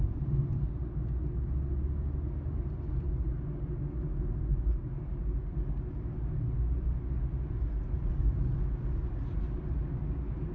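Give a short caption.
Steady low rumble of a car's engine and tyres heard from inside the moving car.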